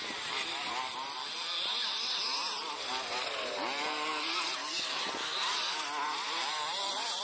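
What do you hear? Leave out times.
Several large-scale petrol RC off-road buggies racing, their small two-stroke engines revving up and down over one another without a break.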